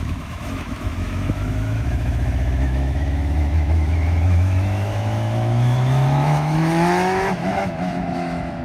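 Kawasaki ZX-10R inline-four motorcycle engine in a Mini, accelerating hard with the revs climbing steadily for about seven seconds. About three-quarters of the way through the revs cut off sharply, then fall away and fade as the car draws off.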